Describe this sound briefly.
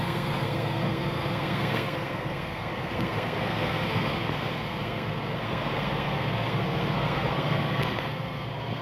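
Steady road and engine noise of a moving vehicle heard from inside the cabin, a low drone under a constant rush, with a faint steady whine above it.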